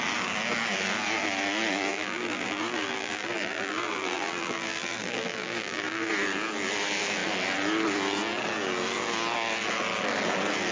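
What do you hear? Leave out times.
Several racing motorcycles with modified underbone (bebek) engines running hard on a motocross track. The engine pitch keeps rising and falling as the riders throttle on and off through corners and jumps.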